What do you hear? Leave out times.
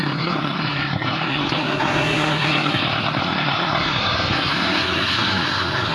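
Road traffic heard from a moving vehicle: a steady engine hum that drifts up and down in pitch, over road and wind noise, with motorcycles passing close by.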